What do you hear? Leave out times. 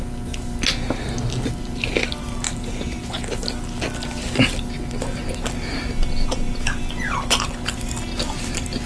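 Close-miked chewing and biting of French fries: wet mouth sounds with short sharp clicks scattered throughout, over a faint steady hum.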